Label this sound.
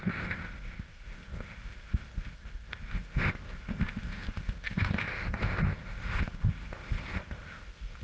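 snowmobile engine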